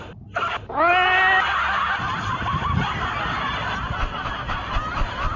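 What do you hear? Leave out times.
Dense, continuous laughter from many people, like a canned laugh track, broken by two short gaps.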